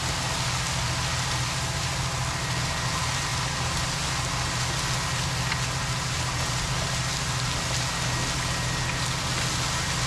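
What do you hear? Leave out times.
Tractor diesel engine running steadily under load.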